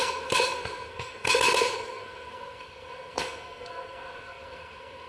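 Paintball marker shots popping: two single shots, a quick burst of three about one and a half seconds in, and one more shot at about three and a half seconds.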